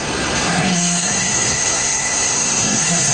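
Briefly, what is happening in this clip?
Tormach PCNC 1100 CNC mill running, with its spindle driving a fine end mill through a small steel cufflink blank.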